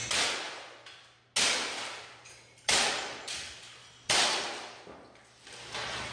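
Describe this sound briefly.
A plastic printer being smashed by hand.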